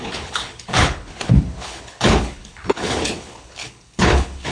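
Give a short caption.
Old stucco being pried and struck off a wall with a steel pry bar.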